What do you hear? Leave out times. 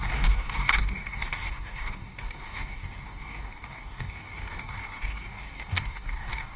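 Mountain bike riding fast down a dirt and rocky singletrack, heard through an action camera's housing: a steady low rumble of tyres and wind on the microphone, with frequent knocks and rattles as the bike hits roots and stones.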